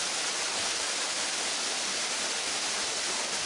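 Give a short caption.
Waterfall pouring down a rock face into a plunge pool: a steady, even rush of falling water, bright and hissy, without a break.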